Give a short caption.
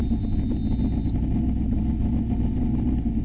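Racing jet ski's engine running steadily.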